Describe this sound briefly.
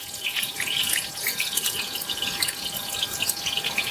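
Chopped onions sizzling in hot oil in a cast-iron skillet over a campfire: a steady, crackling sizzle full of small spitting pops.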